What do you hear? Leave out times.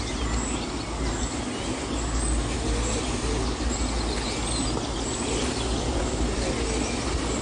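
Outdoor ambience: faint birdsong and chirps over a steady low rumble.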